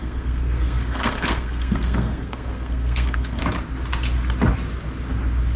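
Irregular crinkles and light clicks from a plastic zip-top bag of crushed corn flakes being handled as egg-dipped catfish fillets are put into it.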